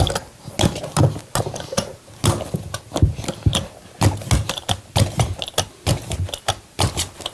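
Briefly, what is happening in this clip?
Knee kicker being struck repeatedly to stretch carpet onto the tack strip.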